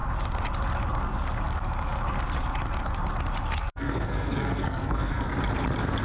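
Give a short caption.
Water jets spraying and splashing inside a running dishwasher, heard from within the tub: a loud, steady wash of water noise with a strong low rumble.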